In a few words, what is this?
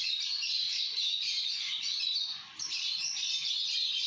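lovebird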